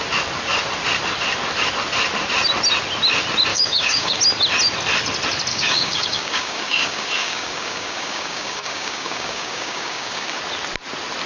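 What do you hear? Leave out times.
Forest ambience with high chirping calls.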